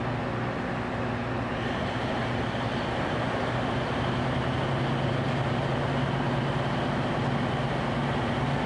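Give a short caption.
KiHa 47 diesel railcar's engine running steadily at the platform.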